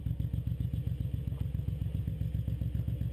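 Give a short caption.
Suzuki Boulevard M109R's big V-twin engine running at low speed.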